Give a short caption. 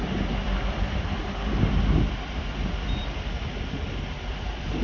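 Heavy truck's diesel engine running steadily to drive its hydraulic loader crane while it lifts a cabin cruiser in slings.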